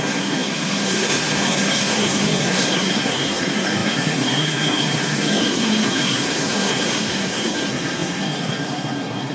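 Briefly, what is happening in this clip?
Steady rushing of wind and water with a low machinery hum, heard from the open deck of the steamship Badger while it is underway. The hum.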